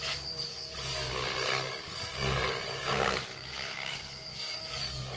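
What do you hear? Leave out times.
Radio-controlled helicopter flying overhead: a steady low rotor drone with a high whine.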